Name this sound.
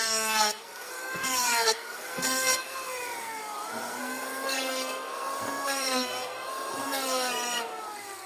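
electric planer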